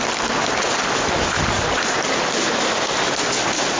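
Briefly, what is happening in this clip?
Outdoor ambience of footsteps crunching on gravel, with faint voices and many small scattered clicks.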